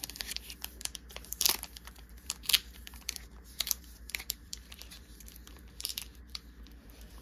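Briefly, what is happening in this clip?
A foil Pokémon booster pack wrapper being handled and torn open: scattered crinkles.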